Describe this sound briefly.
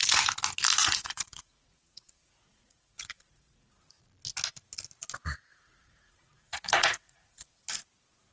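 Thin clear plastic earphone packaging crackling and crinkling as the white in-ear earphones are pried and pulled out of it.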